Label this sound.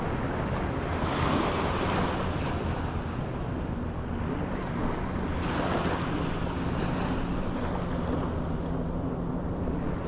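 waves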